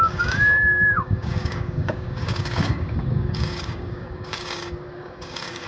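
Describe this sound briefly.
Stick welding on a square-tube steel frame.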